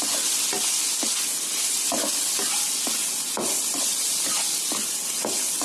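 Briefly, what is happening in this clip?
Chopped ingredients sizzling in hot oil in a non-stick wok while a spatula stirs and scrapes them in frequent short strokes.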